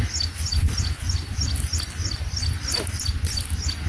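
Low, uneven rumble and thumps on the microphone, likely wind, with a short high chirp repeating steadily about three times a second above it.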